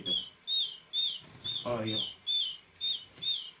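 Hand-reared canary chick calling over and over, short high chirps that bend downward in pitch, two or three a second: the begging calls of a fledgling being hand-fed.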